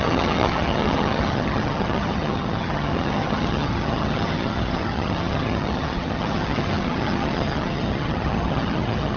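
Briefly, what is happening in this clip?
A long train of enclosed car-carrier wagons rolls past with a steady rumble.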